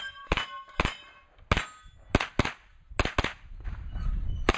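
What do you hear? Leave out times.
A Colt 9mm carbine firing dozens of shots in quick strings with short pauses between them.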